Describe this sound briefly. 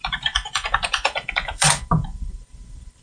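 Computer keyboard typing: a quick run of key clicks.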